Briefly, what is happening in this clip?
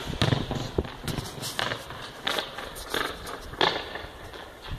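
A football thudding and bouncing on a concrete court: a string of sharp thuds.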